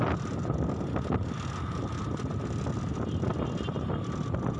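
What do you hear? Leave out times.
Motorcycle riding on a rough dirt road: wind buffeting the microphone over the engine's steady running, with a thin steady whine throughout.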